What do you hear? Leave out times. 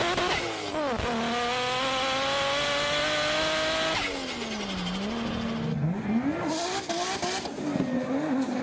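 Turbocharged car engines at full throttle, in three cut-together clips: first an engine pulling hard with its pitch climbing.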